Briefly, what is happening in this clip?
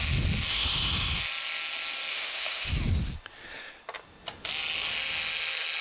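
Small cordless electric screwdriver motor running in two stretches.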